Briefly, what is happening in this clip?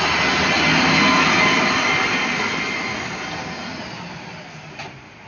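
UD Quester ready-mix concrete truck driving past.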